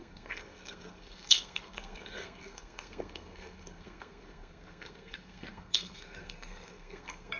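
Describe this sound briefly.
Close-miked eating sounds of pounded yam fufu and Ghanaian light soup with meat, eaten by hand: wet smacks and clicks of chewing, lips and fingers in the soup, scattered through.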